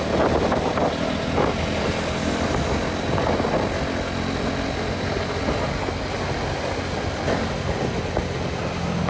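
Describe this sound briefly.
Honda CB150R motorcycle's single-cylinder engine running while riding, with wind buffeting the microphone, its note shifting as the speed changes.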